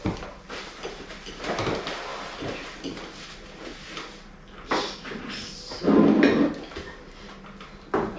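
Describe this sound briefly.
Tableware at a meal: forks and plates clinking and tapping on a wooden table.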